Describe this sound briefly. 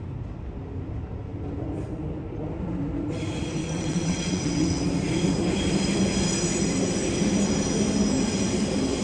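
Sydney Trains Waratah double-deck electric train rolling past on the tracks with a steady rumble.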